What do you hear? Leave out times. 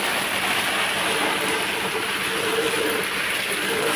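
Water pouring from a plastic watering can onto potted plants and soil.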